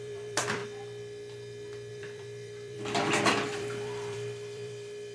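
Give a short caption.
Dishes being washed by hand.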